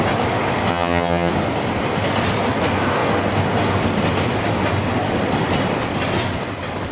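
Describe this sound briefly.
Freight train of container flatcars rolling past at close range: a steady, loud rumble and rattle of steel wheels on the rails.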